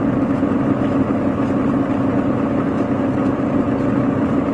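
A steady low machine hum, even and unchanging, with a few faint clicks.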